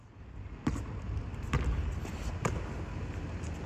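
A basketball bouncing on a concrete court: three sharp bounces a little under a second apart, over a low steady rumble.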